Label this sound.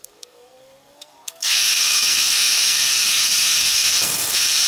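air blow gun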